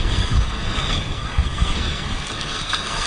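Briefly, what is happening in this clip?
Wind buffeting the microphone over small waves washing against jetty rocks.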